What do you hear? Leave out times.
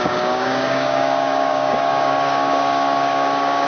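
Brand-new Parsun 15 hp outboard motor running under way, pushing the small boat at steady speed.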